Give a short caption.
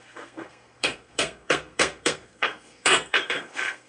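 Hand hammer striking hot thin flat bar on an anvil while it is forged into shape, in quick runs of ringing blows separated by short pauses. A noisy rustling stretch comes before the first blows.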